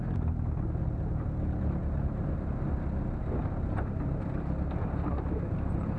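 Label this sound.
truck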